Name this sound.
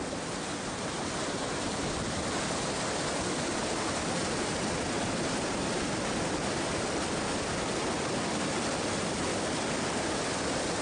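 river rapids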